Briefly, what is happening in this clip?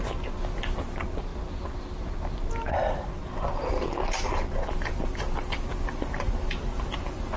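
Close-miked biting and chewing as meat is gnawed off a bone held in the hand, with many small wet clicks and smacks.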